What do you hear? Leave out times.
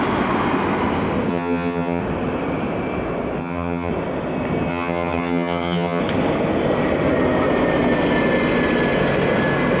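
City transit buses running.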